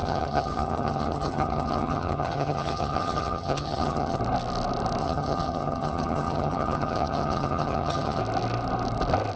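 Yamaha XJ6's inline-four engine running steadily at low revs and low road speed, heard with wind rush on the motorcycle-mounted microphone and a steady whine over it.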